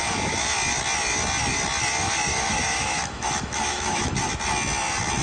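Small electric motor running steadily with a high, slightly wavering whine, dipping briefly a few times in the second half.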